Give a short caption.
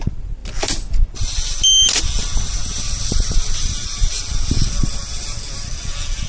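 Small LEGO train motors whirring while the trains run along plastic LEGO track, with mechanical clicking and rattling.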